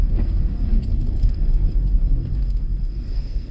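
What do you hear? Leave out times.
Car driving on a suburban road, heard from inside the cabin.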